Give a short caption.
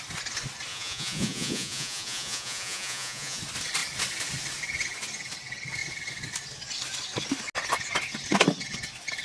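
Birds chirping, with scattered light knocks and rustles.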